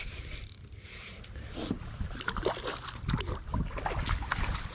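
Wind buffeting the microphone throughout. From about two seconds in come irregular splashes and knocks as a hooked kokanee salmon is worked at the surface beside the dock.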